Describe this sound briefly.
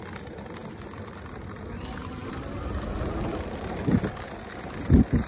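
A vehicle running steadily.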